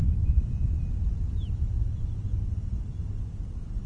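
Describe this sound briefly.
Wind buffeting the action camera's microphone.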